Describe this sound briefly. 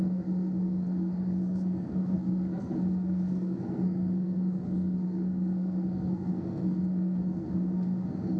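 Cabin noise of an Airbus A321-200 taxiing, heard inside at a window seat over the wing: the engines run at taxi idle in a steady drone with a strong low hum.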